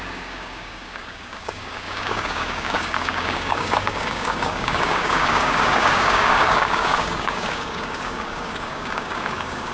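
A car engine running with a steady low hum, its road noise swelling through the middle and easing toward the end, with a few light clicks a few seconds in.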